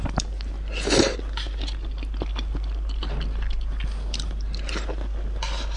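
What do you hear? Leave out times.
Close-miked chewing of raw salmon sashimi.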